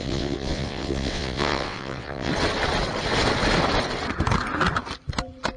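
Heavy underwater rushing and rumbling of turbulent river water, picked up by a camera lowered into the fast-flowing channel. It cuts off sharply about four and a half seconds in as the camera leaves the water, followed by a few sharp knocks.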